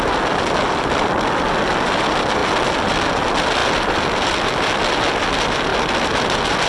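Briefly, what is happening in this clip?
Steady wind buffeting the microphone over the road noise of a moving car.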